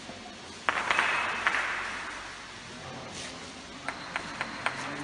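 A gateball mallet strikes a ball with a single sharp clack about half a second in, followed by about a second of hiss. Several light clicks come near the end.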